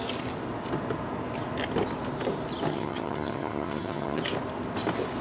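Steady street noise with a few light clicks and knocks as a car door is opened and held, the sharpest click about four seconds in.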